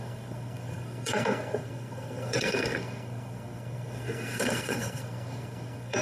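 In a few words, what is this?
fork and pan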